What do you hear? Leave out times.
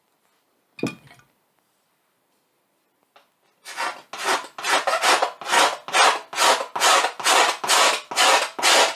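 Hand carving tool scraping lines into a blackboard in quick repeated strokes.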